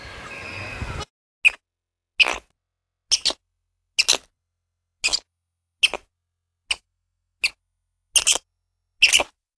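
An animal giving a series of short, sharp, high-pitched chirps, about one a second, some ten in all.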